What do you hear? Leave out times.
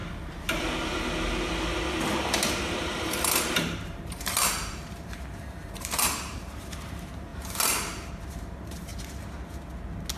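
KOA-550 multi-pocket banknote sorter spinning up.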